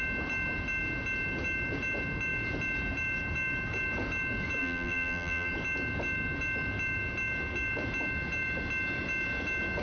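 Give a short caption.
Double-stack intermodal freight train's cars rolling past: a steady rumble of steel wheels on rail, with a steady high-pitched whine of several held tones over it.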